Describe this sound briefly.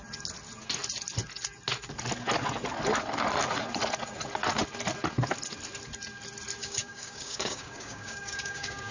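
Clear plastic packaging crinkling and clicking as hands handle a boxed action figure and pull pieces from its plastic tray.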